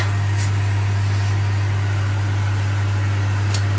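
A metal fork flipping pork steaks in an air fryer's perforated basket: one sharp click right at the start, then a few faint taps, over a steady low hum.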